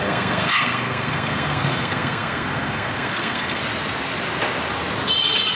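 Steady street traffic noise, with a single click about half a second in and a high, steady tone lasting about a second near the end.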